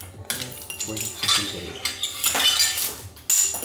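Irregular clattering and clinking of small hard objects being handled, with several sharp knocks.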